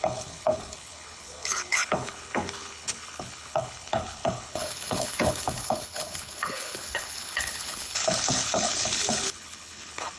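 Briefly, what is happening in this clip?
Diced vegetables and rice frying in oil in a nonstick pan, sizzling steadily, with many sharp clicks and scrapes from a wooden spoon stirring and knocking against the pan.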